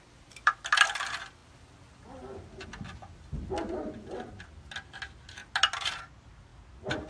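Clinks and clatters of a small hard object, with two louder rattling bursts about a second in and about five and a half seconds in.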